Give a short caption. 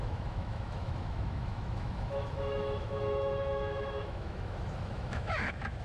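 Trail motorcycle engine running steadily at road speed with wind noise on the microphone.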